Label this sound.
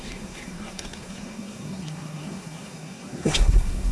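fishing rod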